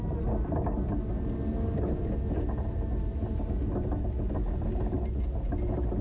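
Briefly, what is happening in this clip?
Linde H20 forklift running steadily while plowing snow: engine noise with a faint wavering whine and scattered rattling clicks from the machine.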